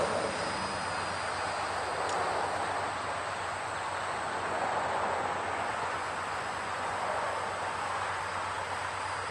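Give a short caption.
Norfolk Southern GE C40-9W and C40-8W diesel locomotives running as they slowly pull a ballast train forward. Their engines give a steady low hum under a rumble that swells and eases now and then.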